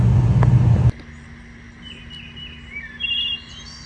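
A loud, steady low rumble cuts off about a second in. After it come wild birds chirping and whistling, with short repeated notes and one louder call near the end.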